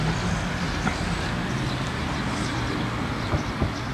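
Brushless motor and propeller of an H-King Aquaholic V2 RC deep-vee boat running at low throttle as the boat pulls slowly away from the bank: a steady low hum that drops a little in pitch about one and a half seconds in.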